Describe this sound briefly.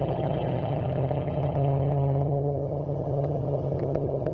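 2008 Ford Mustang GT's V8 exhaust through GT500KR/FR500S mufflers, heard at the tailpipe under acceleration.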